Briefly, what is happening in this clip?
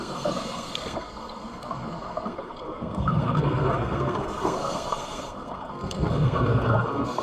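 Scuba diver breathing through a regulator underwater.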